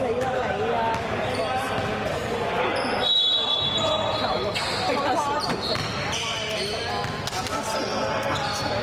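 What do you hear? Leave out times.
A basketball bouncing on a hardwood gym floor with players' voices and calls in an echoing sports hall. A few short, high squeaks come through here and there.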